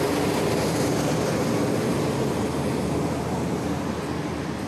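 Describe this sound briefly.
A heavy road vehicle passing close by.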